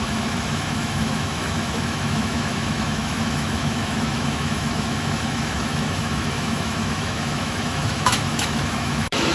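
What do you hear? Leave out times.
Whole chicken frying in a pan of bubbling oil, under a steady low drone.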